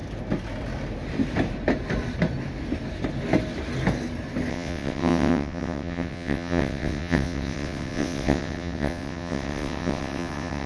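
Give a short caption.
Narrow-gauge passenger coaches of the White Pass & Yukon Route rolling slowly past close by: a steady rumble of steel wheels on rail with many sharp clacks and knocks, and a couple of stretches of high wheel squeal.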